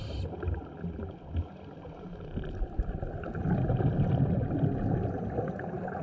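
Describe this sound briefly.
A scuba diver's regulator breathing underwater.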